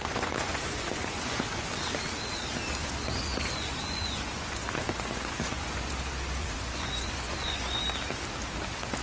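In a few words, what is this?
rain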